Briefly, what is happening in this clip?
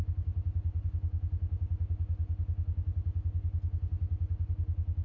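An engine idling.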